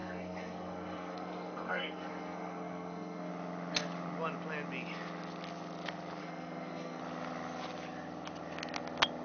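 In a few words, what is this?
hand tools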